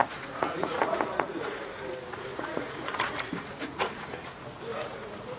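Knuckles knocking several times on a glass door in the first second or so, followed by a few scattered clicks of the door being handled and slid open, over faint background voices.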